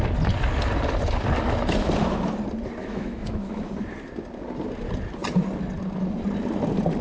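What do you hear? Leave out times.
Mountain bike ridden fast down a forest dirt trail: the rolling noise of the tyres over dirt and roots, with the bike rattling over bumps. It comes in surges that drop away briefly a few times.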